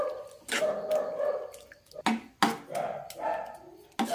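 Metal ladle stirring a watery semolina-and-lentil mixture in a steel pan, knocking and scraping against the pan several times as lumps are broken up. A steady whine-like tone sounds in the first second or so.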